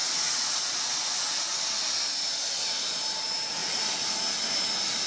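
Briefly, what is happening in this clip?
Wren model gas turbine in an RC Bluebird hydroplane running with a steady high whine over a jet hiss.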